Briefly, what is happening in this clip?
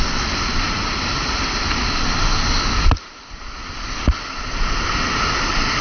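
Whitewater rapids rushing close to the microphone of a kayak-mounted camera.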